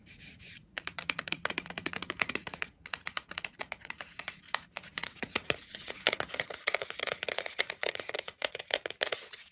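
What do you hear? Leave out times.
Soaked, mushy Bio Mio bio-soap being worked into thick foam: wet squishing with many small crackles, in bouts broken by short pauses.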